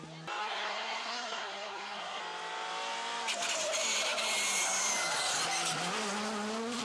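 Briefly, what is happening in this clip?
Rally cars at racing speed on a tarmac stage, two passing one after the other; each engine's pitch climbs and drops again and again as the driver shifts gears and lifts for the bend.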